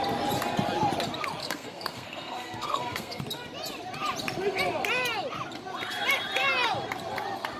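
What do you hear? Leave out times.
Basketball game play on a hardwood gym floor: the ball bouncing, sneakers squeaking in short bursts, and players and spectators calling out.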